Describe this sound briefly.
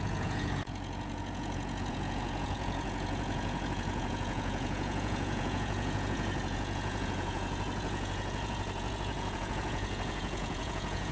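Tafe 5900 DI tractor's diesel engine running steadily under load as it pulls a rotary tiller through flooded paddy mud.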